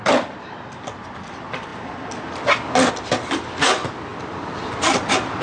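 Skateboard wheels rolling on a concrete sidewalk with a steady rumble, broken by sharp clacks of the board popping and landing during flatground tricks: one just in, a quick run of about four in the middle, and two more near the end.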